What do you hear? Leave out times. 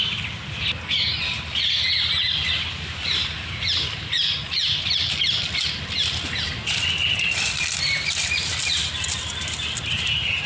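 Small birds chirping in quick repeated runs of short high notes.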